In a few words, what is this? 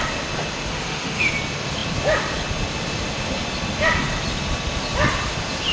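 dog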